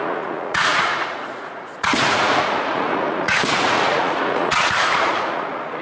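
Aerial firework shells of a large display: five loud bangs a little over a second apart, each trailing off in a fading hiss.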